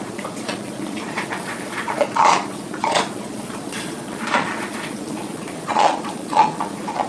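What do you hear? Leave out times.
Small dog eating dry kibble from a bowl: irregular crunches and clicks, a few louder than the rest.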